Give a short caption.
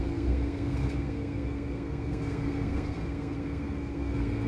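Inside a Volvo B12BLE bus under way: the noisy air conditioning runs as a steady hum, over the low rumble of the engine and tyres.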